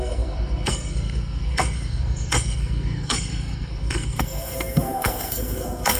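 Repeated chopping strikes, sharp and evenly spaced, about one a second, the last one the loudest.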